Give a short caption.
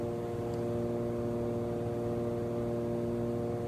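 Cabin drone of a Cessna 414A Chancellor's twin turbocharged Continental six-cylinder engines and propellers in level cruise flight: a steady hum with several steady pitched tones.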